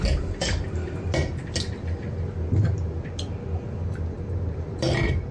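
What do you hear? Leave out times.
Cutlery clinking against plates during a meal: scattered light clinks and taps.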